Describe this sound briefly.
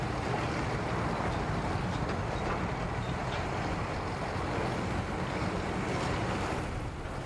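Steady wind noise on the microphone over a low outdoor rumble, with no clear engine note or splash standing out.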